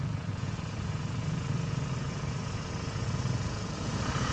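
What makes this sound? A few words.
vehicle engine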